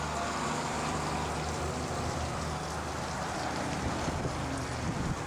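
Pontoon boat's outboard motor idling steadily, with a low even hum under a broad steady hiss.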